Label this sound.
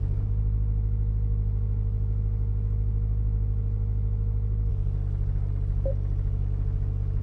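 car engine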